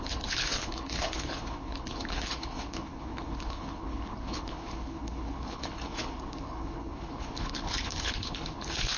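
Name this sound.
card pack wrapper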